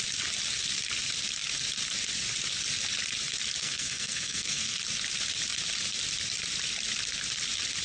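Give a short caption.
Rain falling into a puddle: a steady, dense patter of small drop splashes with a high hiss, and now and then a louder drop standing out.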